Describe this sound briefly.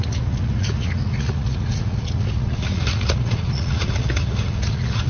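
Steady low hum inside a parked car, with frequent small clicks and crackles from chewing fries and handling their paper packaging.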